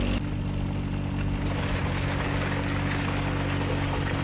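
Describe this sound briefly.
Mini excavator's diesel engine running steadily as the machine comes down the loading ramps off a truck.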